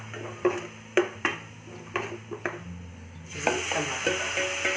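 A spoon scraping and clicking against a pan as ground spices are stirred in hot oil. About three and a half seconds in, grated tomato goes into the pan and a steady sizzle starts suddenly.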